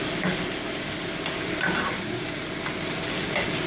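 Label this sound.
frying pan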